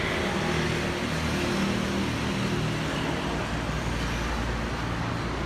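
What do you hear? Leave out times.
Compact tractor's diesel engine idling steadily, a low, even chug that holds the same speed throughout.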